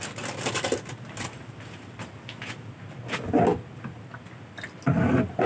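Kitchen handling noises: quick taps of a spoon against a small plastic bowl, then a louder plastic clack about three seconds in as the lid comes off a plastic water container, and more plastic knocks a couple of seconds later as a cup is dipped in and the lid pressed back on.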